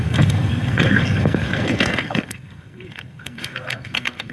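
Scattered knocks and clicks on a small fishing boat, over a low steady hum that cuts off about two and a half seconds in, leaving only a few faint ticks.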